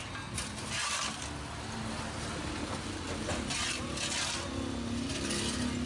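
Metal shovels and rakes scraping on concrete and gravel as rubbish and silt are dug out of a roadside drain, in several short, harsh strokes over a steady low street rumble.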